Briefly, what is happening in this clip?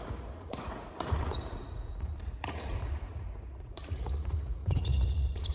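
Badminton singles rally on a wooden gym floor.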